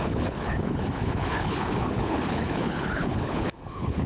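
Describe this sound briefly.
Sea surf breaking and washing onto a sandy beach, with wind buffeting the microphone.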